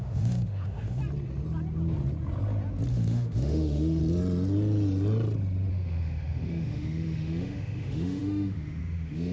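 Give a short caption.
Daihatsu Feroza 4x4's four-cylinder petrol engine revving up and down again and again under load as it climbs and crawls over steep dirt mounds.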